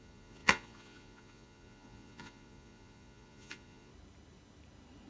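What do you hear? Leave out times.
Sharp clicks of a thin metal tool against the plastic bottom case of a Packard Bell Dot S netbook.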